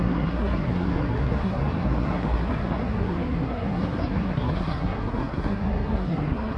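City street ambience: a steady low rumble of road traffic, with a brief run of bird chirps about three and a half seconds in.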